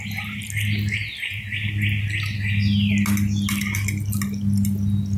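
A few faint sharp clicks of a metal fork against the bowl as noodles are forked up, over birds chirping steadily in the background and a low steady hum.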